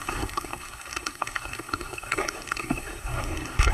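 Handling noise on a close-mounted camera in a small boat: faint scattered clicks and rustles, then loud bumps near the end as the camera is jostled.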